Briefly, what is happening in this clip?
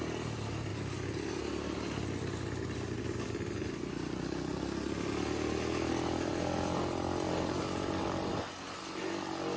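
Syx Moto 125cc pit bike's single-cylinder four-stroke engine running under throttle while being ridden.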